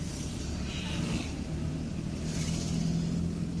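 Engine hum and tyre and road noise of a moving car, heard from inside its cabin: a steady low drone that does not let up.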